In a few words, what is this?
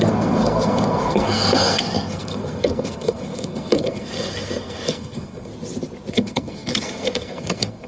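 door trim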